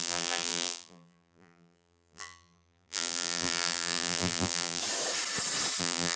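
Compressed-air blow gun blasting air to clear aluminum chips from a freshly tapped hole and the vise: a short blast of about a second, then a longer blast of about three and a half seconds. A brief metallic clink rings out between the two blasts.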